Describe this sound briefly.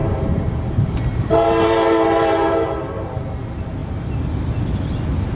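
CSX freight train passing a grade crossing.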